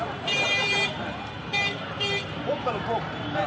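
Street traffic with vehicle horns honking: one horn blast about half a second in, then two short toots shortly after, over the murmur of voices in the street.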